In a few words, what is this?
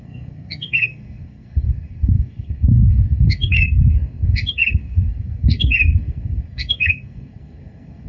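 bulbul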